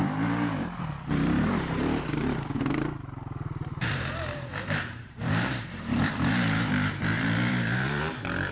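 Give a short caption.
Off-road dirt bike engines revving up and down again and again. The pitch keeps rising and falling with the throttle.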